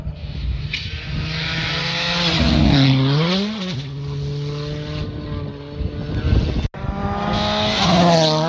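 Rally2-class rally cars at full speed on a tarmac stage. First a Hyundai i20: its engine note drops sharply about two and a half seconds in as it brakes and downshifts into a bend, then climbs again as it accelerates away. After an abrupt cut about six and a half seconds in, a Volkswagen Polo rally car's engine rises and then falls as it passes.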